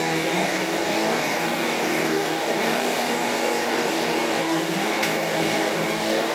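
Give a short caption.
Farm tractor diesel engines running under heavy load as one tractor pulls another out of deep mud, the engine pitch stepping up and down.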